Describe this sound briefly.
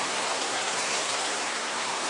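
Steady rush of fast-flowing stream water running through a rock channel.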